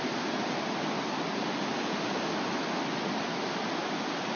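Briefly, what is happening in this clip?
Ocean surf breaking and washing up a sandy beach.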